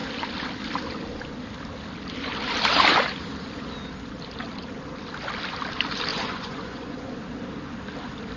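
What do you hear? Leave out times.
Rushing, water-like noise without any pitched sound, swelling and fading several times.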